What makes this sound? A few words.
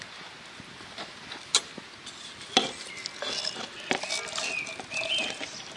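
bird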